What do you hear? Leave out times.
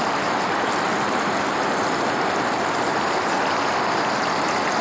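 Steady, even rushing noise like running water.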